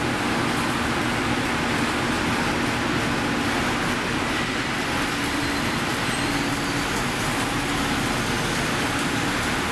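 Steady machinery din of a steel section rolling mill at work, a loud even noise with faint hums running under it.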